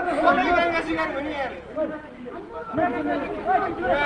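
Several people talking over one another in Nepali: casual chatter of onlookers close to the microphone.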